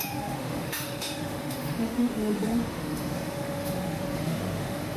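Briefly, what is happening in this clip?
Spoons and forks clinking and scraping against plates and bowls during a meal, a scattering of sharp clicks over a steady hum with a few held tones.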